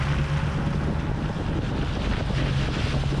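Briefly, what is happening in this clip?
Volvo car driving through deep flood water: water rushing and splashing against the body over the steady drone of the engine.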